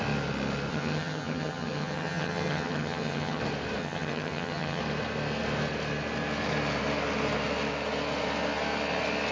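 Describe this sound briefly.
Single-stage snowblower's small engine running steadily under load as it is pushed along, throwing snow.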